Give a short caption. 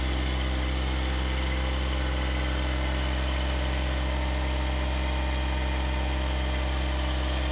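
John Deere 1025R sub-compact tractor's three-cylinder diesel engine running steadily while the loader pushes dirt.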